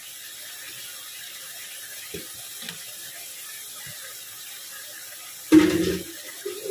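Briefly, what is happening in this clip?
Kitchen work sounds: a faint steady hiss with a couple of light knocks.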